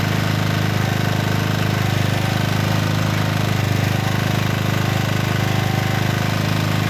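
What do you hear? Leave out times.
Excell HD1500 portable generator's Mitsubishi four-stroke engine running at a steady speed, producing output voltage.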